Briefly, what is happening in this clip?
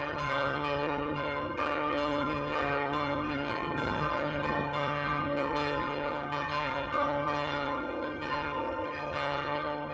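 Split cathedral's old bronze church bells, cast partly by De Poli and partly by Cukrov, ringing together in a full peal.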